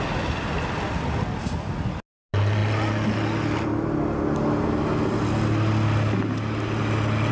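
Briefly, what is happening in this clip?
Farm tractor engines under load, pulling a tractor-pull sled.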